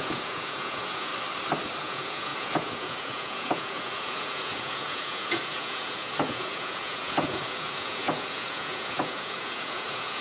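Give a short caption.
Top sirloin sizzling as it browns in a stew pot, a steady frying hiss.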